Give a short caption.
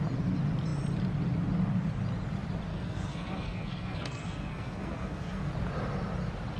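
Steady rush of a flooded creek running high and fast.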